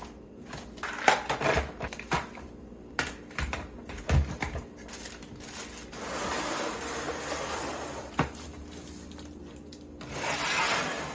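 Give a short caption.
Hands packing snacks into plastic storage: a run of light knocks and clicks as plastic-wrapped cracker stacks and packets are set into a plastic container and basket on a counter, with rustling of plastic wrap and wrappers. A faint steady hum lies underneath.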